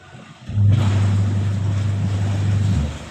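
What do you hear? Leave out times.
Whirlpool Magic Clean washing machine's motor running in stretches, as in the wash agitation.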